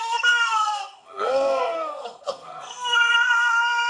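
An elderly man singing in a high, strained voice: a long held note, then a bending, wavering phrase in the middle, then another long held note near the end.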